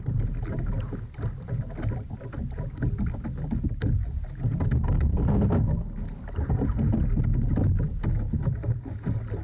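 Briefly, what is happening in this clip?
Water splashing and washing along the hull of an Edon TS515 sculling boat as it is rowed, with wind on the microphone.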